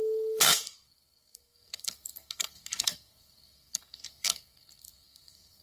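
A low held hoot that ends with one loud sharp click less than a second in, then a scatter of lighter clicks and knocks over the next few seconds, over a steady faint high insect drone.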